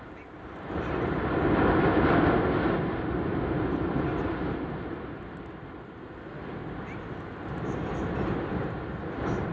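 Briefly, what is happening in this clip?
Erupting vent of the Cumbre Vieja volcano blasting out gas, ash and pyroclastic material in a continuous jet-like rush of noise. It starts abruptly.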